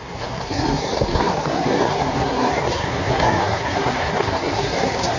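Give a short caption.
Sea surf washing against rocks, a steady rush that swells and eases slightly.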